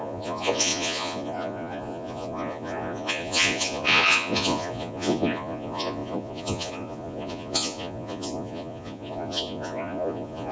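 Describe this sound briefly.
Chopsticks clicking and tapping against porcelain rice bowls while two people eat, irregular light clinks throughout.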